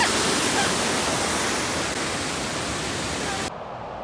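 Rushing whitewater of a mountain creek cascading over boulders, a steady full-range rush with a few short sharp sounds right at the start. It cuts off suddenly near the end, leaving a much quieter faint background.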